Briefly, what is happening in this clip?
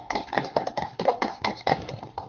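A fork beating cake batter in a stainless steel bowl.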